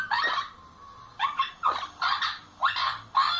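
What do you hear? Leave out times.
Parrot squawking.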